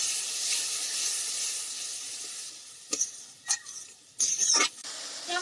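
Onion and tomato masala sizzling in hot mustard oil in a metal kadai just after a little water has gone in, the sizzle dying away over about three seconds. Then a metal spatula scrapes and stirs in the pan a few times.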